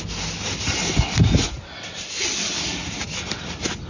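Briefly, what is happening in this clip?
Handling noise of foam pipe insulation being rubbed and pushed along a copper refrigerant line.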